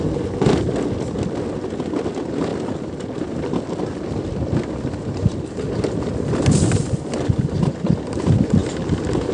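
Wind buffeting the microphone as a low, uneven rumble, with a brief knock about half a second in and a sharper click about six and a half seconds in.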